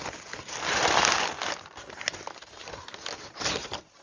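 Crumpled brown kraft packing paper rustling and crinkling as hands pull it aside in a cardboard box, loudest about a second in, then lighter crinkles with another burst near the end.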